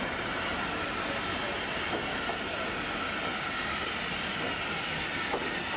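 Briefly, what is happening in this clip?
LSWR T9 class 4-4-0 steam locomotive 30120 rolling slowly into the platform, with a steady hiss of steam and the clatter of its wheels and running gear on the rails.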